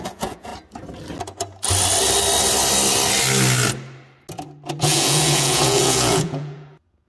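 A cordless electric ratchet spinning bolts into a snowmobile's belly pan panel: two runs of about two seconds each, with a short pause between, after a few light clicks and knocks as the panel is handled.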